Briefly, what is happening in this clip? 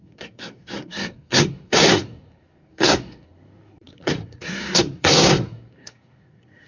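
Rooftop solar-panel mounting work: a string of separate knocks and clanks, with a few short bursts of scraping or whirring noise.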